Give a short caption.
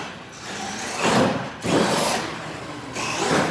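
Radio-controlled monster trucks running on a concrete floor: electric motors and gears whining as they rev up and down, with tyre hiss. A few sharp knocks come from the trucks hitting ramps or the floor.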